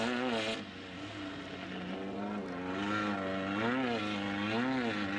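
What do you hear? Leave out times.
Off-road race vehicle's engine revving hard, its pitch rising and falling over and over as it runs over rough desert ground.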